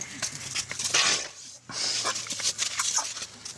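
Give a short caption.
Baby elephant giving short squeaky whimpering calls close up, among scuffling and knocks as it bumps against a wooden bench.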